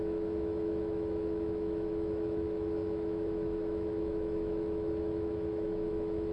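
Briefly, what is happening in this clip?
Steady electrical hum made of two constant low tones, with a faint hiss beneath, unchanging in level.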